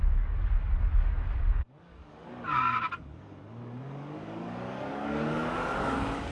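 Deep explosion rumble that cuts off abruptly about one and a half seconds in. Then a short tyre screech and a car engine climbing slowly in pitch as it speeds up.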